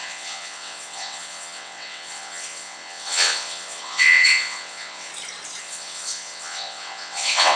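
Gin poured from its bottle into a jigger and into a cocktail shaker: faint trickling and splashing of liquid, with a short, ringing clink about halfway through.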